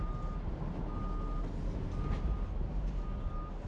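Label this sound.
reversing alarm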